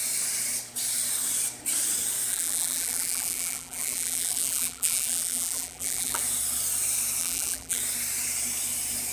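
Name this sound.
spray can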